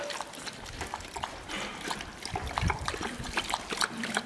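Two dogs lapping water from a shallow plastic bowl: a rapid, irregular run of wet tongue clicks and splashes.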